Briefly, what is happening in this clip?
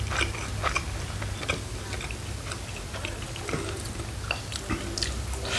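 A man chewing mouthfuls of curry rice with fried pork and cabbage, heard as many soft, irregular wet clicks of the mouth, over a low steady hum.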